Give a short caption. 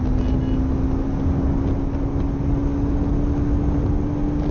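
Triumph Speed 400's single-cylinder engine accelerating under way.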